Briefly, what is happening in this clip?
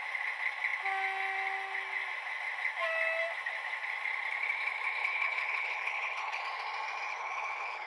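Sound decoder in a Piko model of the PKP SU45 diesel locomotive playing its diesel engine sound through the model's small speaker: a steady running drone.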